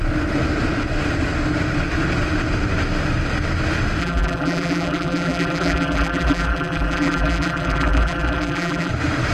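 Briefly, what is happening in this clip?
Sport motorcycle engine running at a steady road speed, heard from a camera mounted on the bike, with heavy wind noise over the microphone.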